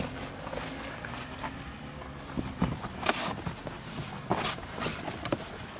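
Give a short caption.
Large cardboard moving box being handled: irregular knocks, thumps and scraping of cardboard as a person settles inside it and it is shut and set on a hand truck.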